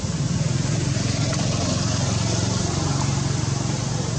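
A motor vehicle engine running nearby, growing louder about half a second in and easing off toward the end, like a vehicle passing by.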